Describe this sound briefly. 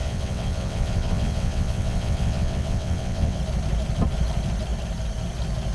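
GAZ-66's petrol V8 engine idling unevenly after warm-up, with sharp pops now and then as it misfires and cuts out. The owner suspects wrong valve clearances, perhaps rocker arms set too tight.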